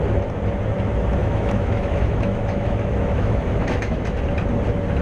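Running noise of a Bombardier (Adtranz) Innovia APM 100 driverless people mover, heard from inside the car as it travels along its concrete guideway on rubber tyres. A steady low rumble carries a steady whine, with a few clicks about four seconds in.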